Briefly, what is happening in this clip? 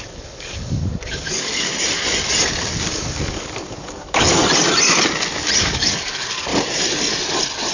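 Arrma Kraton 8S battery-powered RC monster truck running, its motor and tyres on dirt and grass.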